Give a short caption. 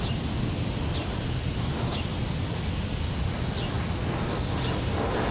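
Steady hiss of paint being sprayed onto a motorcycle fairing.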